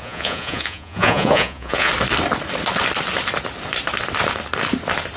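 Irregular rustling and crinkling with small scrapes and taps as items and clothes are pushed and pressed into a packed suitcase. It is busiest about one to one and a half seconds in.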